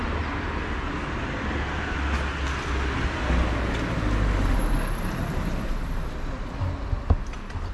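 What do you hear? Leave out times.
City street traffic.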